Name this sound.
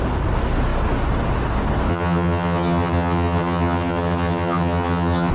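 bird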